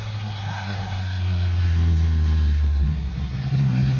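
Fiat 127 Sport's four-cylinder engine pulling hard as the car drives past close by through a slalom, growing louder to a peak mid-way. About three seconds in, the engine note changes.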